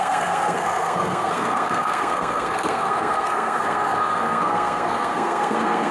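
Model railway train running along the track: a steady whine from the locomotive's small electric motor, with the wheels of the coaches rattling over the rails.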